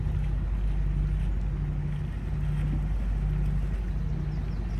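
Boat engine running at low speed, a steady low hum with a slow regular throb about once a second, over water and wind noise.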